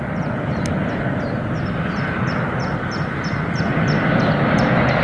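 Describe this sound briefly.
Boeing 737-800's CFM56-7B jet engines on landing approach.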